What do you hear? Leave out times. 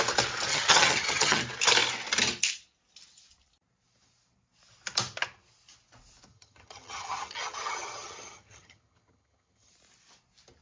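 Small toy cars clattering and rattling down a grey plastic spiral race track, in several bursts of fast clicking with short pauses between.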